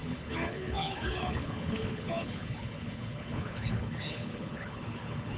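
Steady road and engine rumble of a moving car heard from inside the cabin. A voice talks briefly in the first couple of seconds and again faintly later.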